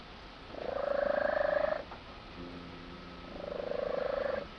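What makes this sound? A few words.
cat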